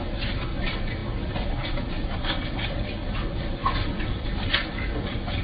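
Light, irregular ticking and pattering of falling wet snow striking nearby surfaces, several ticks a second, over a steady low background noise.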